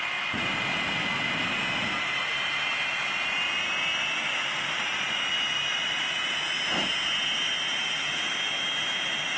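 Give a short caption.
Two Westinghouse J34 turbojet engines in jet dragsters running on the starting line.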